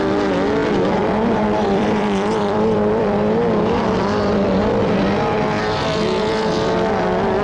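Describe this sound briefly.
Several autocross race cars running hard on a dirt track, their engines revving high, with the pitch rising and falling continuously as they slide through the corner and change gear.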